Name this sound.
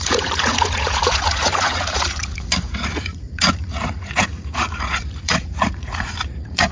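digging tool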